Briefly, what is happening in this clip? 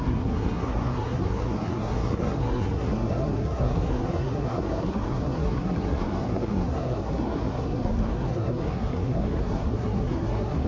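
Steady, loud rumble of wind buffeting the microphone.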